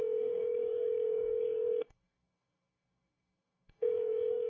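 Telephone ringback tone heard over the line: a steady ring tone for about two seconds, a two-second pause, then the tone again about four seconds in. The call is ringing at the other end and has not yet been answered.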